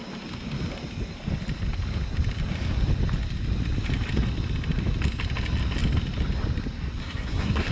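Wind buffeting the microphone over the rumble of mountain bike tyres rolling fast down a dirt singletrack, with occasional clicks and rattles from the bike. It grows louder about a second in.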